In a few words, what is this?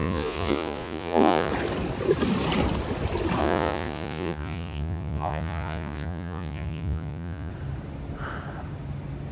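kayak paddle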